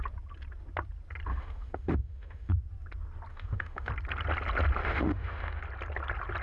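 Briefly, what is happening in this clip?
Water sloshing and splashing against a surfboard, picked up close to the board's surface, with a steady low rumble underneath.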